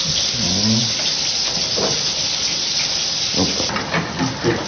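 Steady high hiss that cuts off abruptly about three and a half seconds in, followed by a few light clicks and knocks.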